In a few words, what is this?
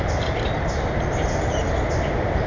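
outdoor ambience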